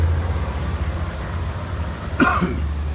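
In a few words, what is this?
truck engine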